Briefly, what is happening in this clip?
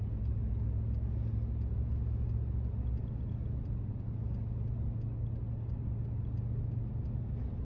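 Road noise inside a moving car's cabin: a steady low engine and tyre hum that stays even throughout.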